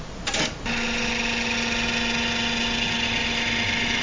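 Canon LiDE flatbed scanner starting a scan: a couple of short clicks as it warms up, then from about a second in a steady, faint motor whir with a low hum as the scan head moves along the page.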